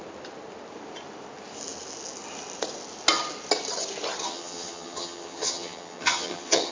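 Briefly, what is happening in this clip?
A spatula stirring and scraping vegetables with ground coconut paste in a kadai, over a steady frying sizzle.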